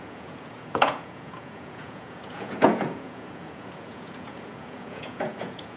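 Two sharp knocks about two seconds apart, the second louder, then a few lighter clicks and rattles near the end: hands handling hard parts in a car's engine bay while reconnecting hoses and electrical plugs.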